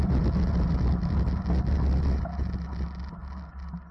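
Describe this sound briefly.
Heavy, loud rumble of a moving vehicle with wind buffeting the microphone.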